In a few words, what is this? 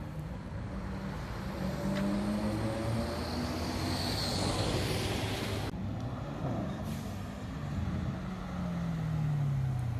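car engine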